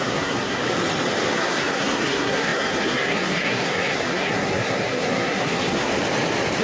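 Strong wind and waves washing against the lake shore, a steady rush, with a quick series of four quacks about two and a half seconds in.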